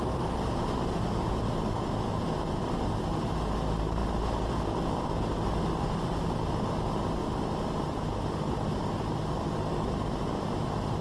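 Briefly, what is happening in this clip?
Cessna 172's piston engine and propeller running steadily in flight, a constant drone heard from inside the cabin.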